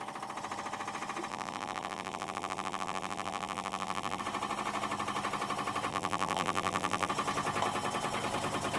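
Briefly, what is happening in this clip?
Scratch-built overtype model steam engine running under steam with a rapid, even beat, growing gradually louder.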